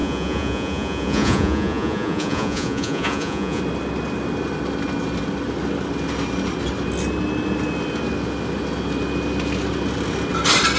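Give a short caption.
Rear-loader garbage truck running its hydraulic packer.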